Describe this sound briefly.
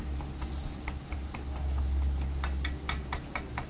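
Long steel spoon stirring and mixing a thick fish-roe pakoda batter in a small stainless steel pot. The spoon clinks irregularly against the pot's metal sides, over a steady low hum.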